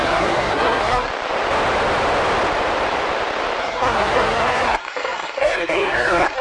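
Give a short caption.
Loud, steady FM receiver hiss from an Icom ID-5100 transceiver tuned to the satellite downlink, with no signal yet holding it quiet.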